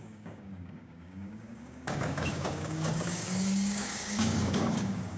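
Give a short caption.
Autocar ACX rear-loader garbage truck idling, with a few knocks and bangs as a trash cart is tipped into the McNeilus hopper.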